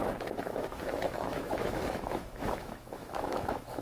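Denim jacket fabric rustling and shuffling as it is pulled and smoothed over a heat press platen and pillow, with small irregular taps from the handling.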